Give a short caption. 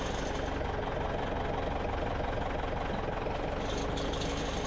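Farm tractor engine and a skid steer loader running steadily.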